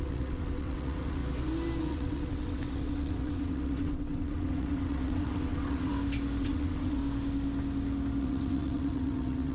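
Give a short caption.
Bus engine and drivetrain running on the move, heard from on board.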